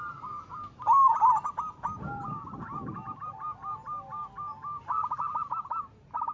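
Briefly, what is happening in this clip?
Zebra doves (perkutut) singing back and forth: repeated phrases of quick, rolling coos, one following another with only brief pauses.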